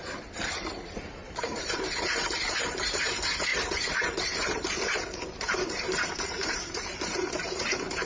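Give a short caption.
Cow being milked by hand, jets of milk squirting one after another into a metal bucket in a steady rhythm.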